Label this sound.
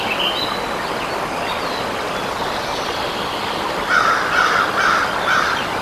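birds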